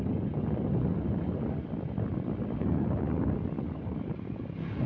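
Motorcycle running on the move, its engine largely covered by wind buffeting the microphone.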